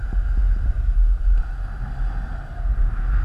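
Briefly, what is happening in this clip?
Wind buffeting the microphone at downhill speed over the steady rolling rush of a penny board's wheels on asphalt.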